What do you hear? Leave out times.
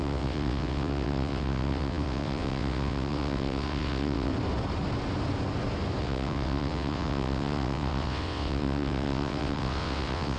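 Bajaj Pulsar NS200's single-cylinder engine at full throttle.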